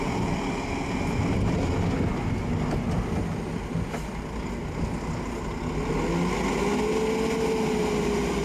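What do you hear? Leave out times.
LMS Stanier Black Five steam locomotive running along the track.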